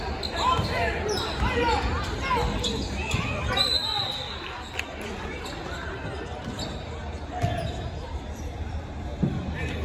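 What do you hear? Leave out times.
A basketball dribbled and bouncing on a hardwood gym floor during play, with indistinct shouts and chatter from players and spectators echoing in the gym.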